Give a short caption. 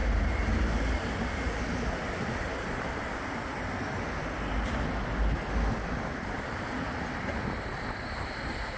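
Wind buffeting the microphone.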